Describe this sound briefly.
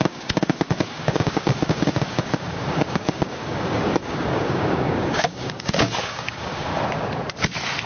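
Aerial fireworks display: a rapid barrage of shell bursts and sharp cracks.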